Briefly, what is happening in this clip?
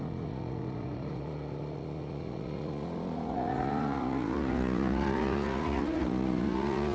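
KTM 1190 Adventure's V-twin engine, fitted with Arrow exhaust headers, at full track pace. The pitch climbs hard under acceleration, drops at each gearshift, and falls away on braking into corners, over a steady rush of wind and tyre noise.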